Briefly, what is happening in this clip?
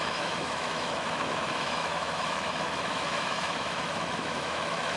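Super Puma helicopter running on the ground with its main rotor turning: a steady drone of its twin turbine engines and rotor.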